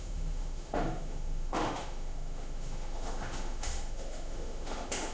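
A spatula stirring whipped cream that is being coloured red in a small black jug, with a few sharp scrapes and knocks against the jug, the loudest about one and a half seconds in.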